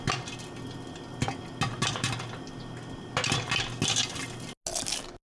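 Kitchen clatter of dishes and cutlery: a string of sharp clinks and clicks over a low steady hum, busiest about three and a half seconds in. After a brief break comes a short noisy burst that cuts off suddenly about five seconds in.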